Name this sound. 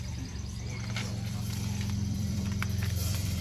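applause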